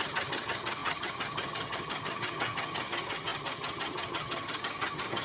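Miller toy steam engine in its horizontal configuration, running freely off its electric Bakelite boiler: a fast, even ticking beat of about eight strokes a second.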